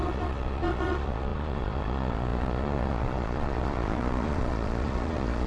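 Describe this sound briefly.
Motor scooter engine running steadily while riding, with wind and road noise.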